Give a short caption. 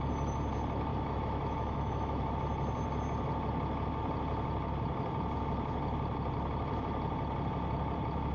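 Caterpillar C9 diesel engine of a 2004 Neoplan AN459 articulated bus running steadily, heard inside the cabin from the rear seats. A steady high whine sits over the engine.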